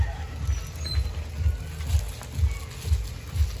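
Wind buffeting the microphone: an uneven low rumble that comes in gusts, with only faint handling sounds above it.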